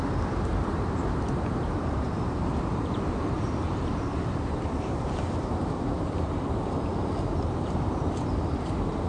Contención Island Day 38 outer east - Walking to the sounds of Contención Island Day 38 Thursday February 11th
The Poplars High Street Moorfield Little Moor Jesmond Dene Road Osborne Road Mitchel Avenue
Traffic slowed
by snow
and traffic lights
Women sit in cars
talking on phones
A long-tailed tit
flies across the road
pulling its tail behind it
A runner
running with care